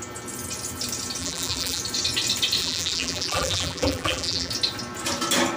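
Cooking oil heating in an aluminium wok, a faint, irregular hiss and light crackle, with two soft knocks a little past halfway and near the end.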